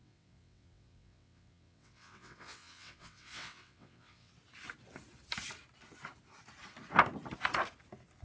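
Pages and cover of a hardcover picture book being turned and handled: a run of papery rustles and swishes starting about one and a half seconds in, loudest a little before the end, then a sharp tap.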